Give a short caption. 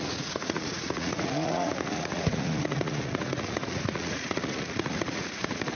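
Aerial fireworks display: a dense, unbroken barrage of shell bursts and crackling stars.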